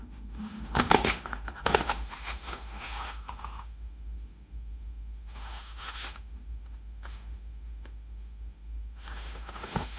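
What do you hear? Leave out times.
Cardboard product packaging being opened and handled.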